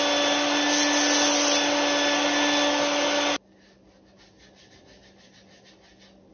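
Compressed air blasting from a blow-gun nozzle on an air hose, clearing drill dust out of anchor holes in a concrete floor before adhesive anchors go in. It is a loud, steady rush with a hum under it that cuts off suddenly a little over halfway through. It is followed by faint, quick scrubbing strokes of a bottle brush in a hole.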